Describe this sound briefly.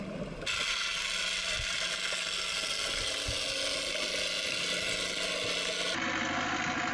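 Raw underwater sound picked up by a GoPro in its housing: a steady motor hum with several low tones, typical of boat engines heard through the water, changing abruptly where clips are cut.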